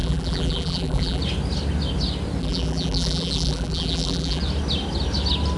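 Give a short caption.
Small birds chirping rapidly and over and over.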